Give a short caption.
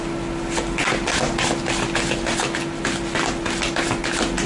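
A tarot deck being shuffled by hand.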